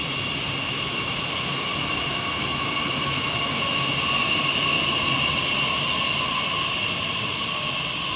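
Electric multiple-unit train pulling away along the platform: a steady whine from its electric traction equipment over the rumble of the wheels on the rails, swelling a little about halfway through.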